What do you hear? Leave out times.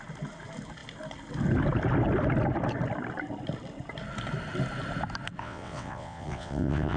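Underwater water noise heard around a diver.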